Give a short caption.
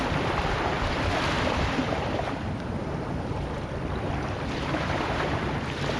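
Sea waves and wind.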